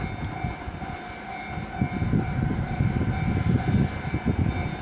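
DF200 diesel-electric locomotive hauling a freight train, approaching in the distance: a steady engine drone with a few steady tones over a low rumble, growing louder about two seconds in.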